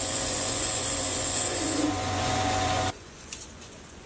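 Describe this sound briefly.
Sieg C3 mini lathe running.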